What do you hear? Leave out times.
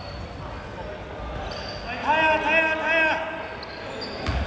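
Basketball game in an echoing sports hall: the ball bouncing on the hardwood court and players' voices calling out.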